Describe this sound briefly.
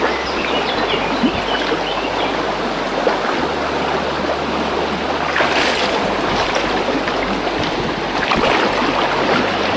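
Small river flowing fast, a steady rushing of water.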